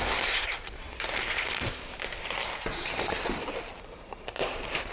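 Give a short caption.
Hand-sewing a kayak skin seam: needle and thread drawn through the fabric, with irregular rustling and a few sharp clicks.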